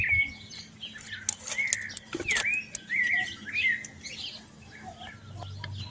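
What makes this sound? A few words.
bird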